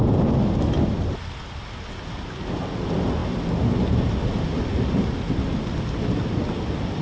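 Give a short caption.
Thunder rumbling in low rolls.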